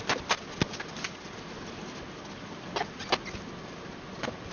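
Packaged ground meat being unwrapped and handled with plastic-gloved hands: a scatter of short, sharp crinkles and taps, several in the first second and a pair about three seconds in, over a steady background hiss.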